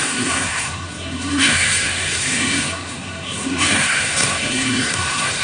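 An engine running, its pitch rising and falling in a regular cycle about once a second over a steady low hum.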